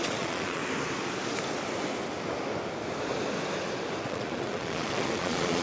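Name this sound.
ocean waves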